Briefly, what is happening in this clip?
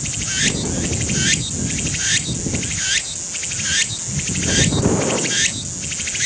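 Meimuna opalifera cicada (tsukutsuku-boshi) singing.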